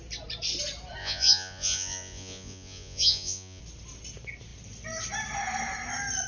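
A rooster crows once, about five seconds in, among short high chirps from small birds.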